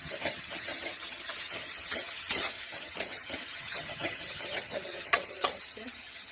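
Sliced onions frying in mustard oil in a metal kadai with a steady sizzle, cooking down to crisp berista. A metal spatula stirs and scrapes them, with a few sharp clinks against the pan.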